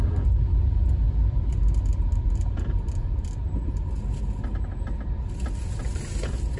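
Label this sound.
car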